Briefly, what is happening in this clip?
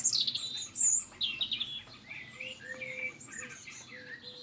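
Songbirds chirping and trilling, a mix of quick high calls and repeated short lower notes.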